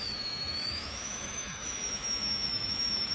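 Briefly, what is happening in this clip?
High-speed air-turbine dental handpiece whining as its bur reduces a typodont tooth for a crown preparation. The pitch dips and recovers again and again as the bur bears on the tooth and eases off.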